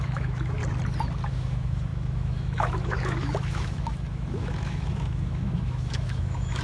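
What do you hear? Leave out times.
Water sloshing and gurgling around a kayak.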